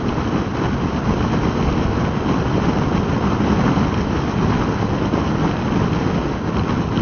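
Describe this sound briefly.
Yamaha FJR1300's inline-four engine running at a steady cruise under wind rush, heard from a helmet-mounted camera whose wind-noise cancelling damps the buffeting. The sound is an even, unbroken mix, heaviest in the low range.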